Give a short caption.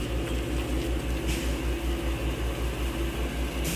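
Diesel farm tractor engine running steadily as it tows a loaded hydraulic boat trailer, a low drone with an even pulsing beat.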